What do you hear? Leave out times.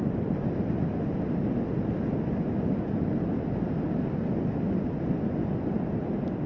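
Kawasaki Vulcan S 650 motorcycle cruising at a steady speed: a constant rush of wind and engine noise with no change in pace.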